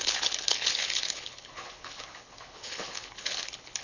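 Clear plastic bag crinkling as it is handled and squeezed, busiest in the first second or so, quieter in the middle, and picking up again near the end.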